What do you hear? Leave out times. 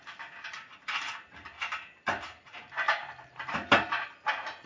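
Irregular sharp metal knocks and clinks as galvanized steel channels of a solar panel mounting frame are handled and fitted together.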